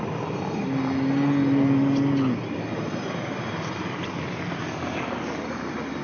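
Street traffic noise: a steady wash of passing vehicles. About half a second in, a low steady drone starts and holds for nearly two seconds before dropping away.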